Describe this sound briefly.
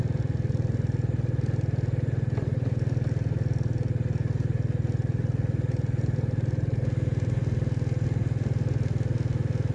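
Motorcycle engine running steadily while riding.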